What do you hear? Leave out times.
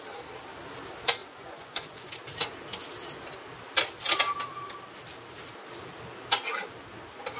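Dosa cooking on a hot nonstick tawa.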